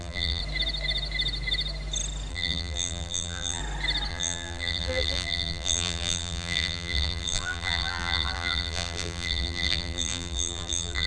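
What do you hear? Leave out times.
Insects chirping in short, repeated, evenly pitched pulses, like crickets, over a low steady hum.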